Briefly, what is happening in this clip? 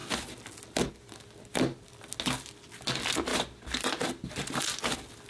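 Crunchy, 'sizzly' icy-textured slime being kneaded and pressed by hand, crackling and popping irregularly.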